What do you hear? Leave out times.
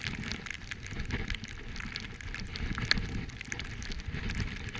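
Skis sliding and scraping over snow on a downhill run, with wind rumbling across the action camera's microphone.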